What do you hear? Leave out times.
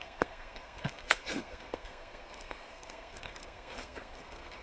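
A person biting into and chewing a crisp raw green fruit close to the microphone.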